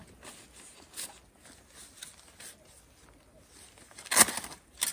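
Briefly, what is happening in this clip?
Scattered scrapes, rustles and light clicks as split kindling and the thin metal panels of a kindling stove are handled and set out.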